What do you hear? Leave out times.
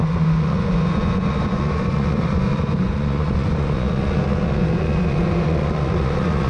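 Sport motorcycle engine heard from the rider's seat, holding a low steady note.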